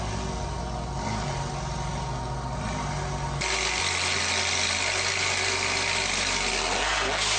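Sports car engine running. About three and a half seconds in it cuts abruptly to a steadier, lower engine note with much more wind and road noise.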